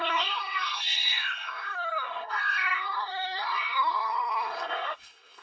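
Domestic cat yowling: long, drawn-out wavering howls that rise and fall in pitch, the threat call of a cat squaring up for a fight. After a brief gap near the end, a harsh, noisy sound with no clear pitch starts as two cats grapple.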